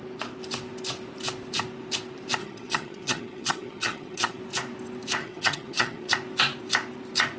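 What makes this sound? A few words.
knife chopping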